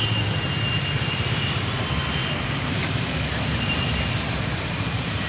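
Steady road traffic noise, with vehicle engines running and passing.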